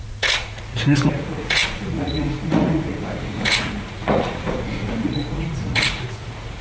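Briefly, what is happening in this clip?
Camera shutters clicking while a group photo is taken.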